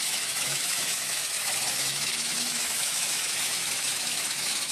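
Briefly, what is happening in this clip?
Car-wash foam lance spraying snow foam onto a car's bodywork.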